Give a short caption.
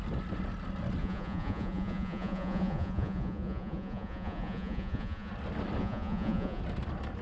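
Small motorboat under way: its engine running steadily, with water rushing along the hull and wind on the microphone.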